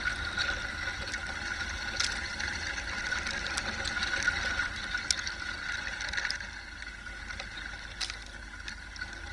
Utena, Lithuania, dried leaves - dried leaves in wind
contact microphone attached to the young oak tree - listen how vibration from dried leaves in wind comes through the branches